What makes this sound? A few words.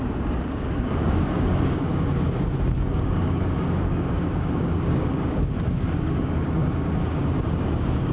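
truck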